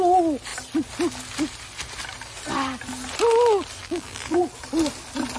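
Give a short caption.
A trapped chicken, held upside down by its feet, squawking: three long drawn-out squawks with runs of short clucks between them. Dry leaves crackle underfoot as it is carried away.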